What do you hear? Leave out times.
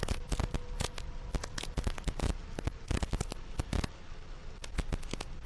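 Heavy rain pelting the windscreen and roof of a moving car, heard from inside.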